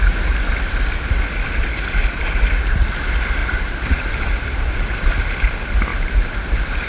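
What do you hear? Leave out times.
Sea water splashing and lapping against a kayak's hull on choppy water, with wind rumbling on the microphone.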